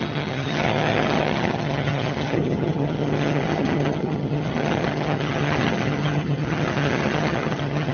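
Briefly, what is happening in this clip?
Heavy rain drumming on a vehicle's roof and windows, heard from inside the cabin over the low hum of the moving vehicle. The downpour is steady.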